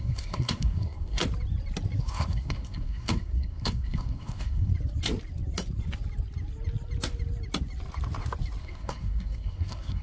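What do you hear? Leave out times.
A knife chopping through a rohu fish.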